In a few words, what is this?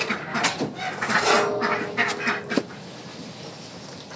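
poultry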